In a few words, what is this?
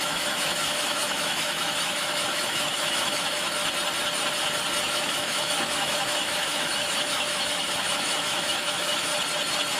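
milling machine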